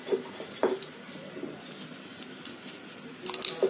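Light, scattered clinks and taps of metal kitchenware against a stainless steel pot, with a quick cluster of them near the end.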